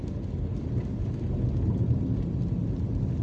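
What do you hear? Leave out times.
Steady low rumble of a vehicle travelling on a wet road.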